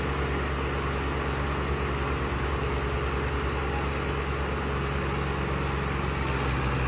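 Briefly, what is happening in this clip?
Diesel tractor engine pulling a heavily loaded soil trolley.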